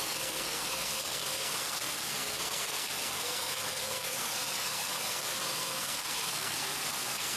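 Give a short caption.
Three-tiered fountain splashing water steadily into its basin.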